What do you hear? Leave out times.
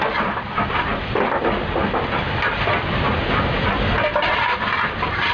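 Cab sounds of an LMS Black Five 4-6-0 steam locomotive: a steady hiss of steam.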